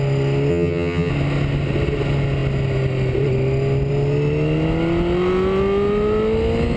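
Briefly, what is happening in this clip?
Motorcycle engine running under way.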